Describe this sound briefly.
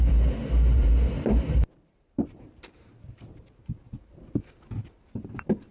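Scattered light clicks and taps of a metal hatchet head being handled and marked out.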